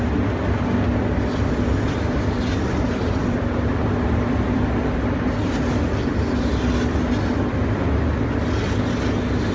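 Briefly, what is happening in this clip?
Laser cutting machine running as it cuts printed fabric: a steady mechanical drone with a constant low hum.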